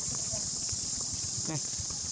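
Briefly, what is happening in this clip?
Loud, steady high-pitched insect chorus drowning the scene, with a few short rising-and-falling calls and indistinct voices underneath.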